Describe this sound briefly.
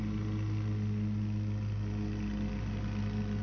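Lawn mower engine running steadily while mulching leaves, a continuous hum that wavers slightly.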